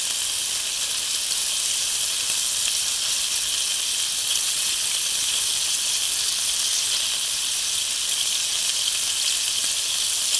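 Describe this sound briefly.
Bacon frying in a skillet over a small wood fire, a steady sizzle.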